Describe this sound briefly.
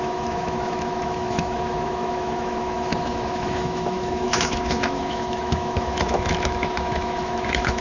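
Steady mid-pitched electrical hum from workbench equipment.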